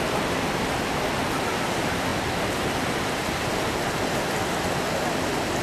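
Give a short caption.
Steady rushing of the Horseshoe Falls at Niagara, the river pouring over the brink close by.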